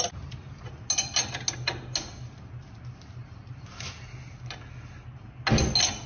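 21 mm ratcheting wrench clicking in short runs as it turns the castle nut down on a tie rod end stud, with a louder metal clank about five and a half seconds in.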